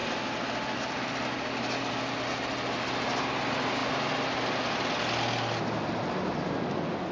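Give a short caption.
City street traffic: cars running past in a steady wash of noise.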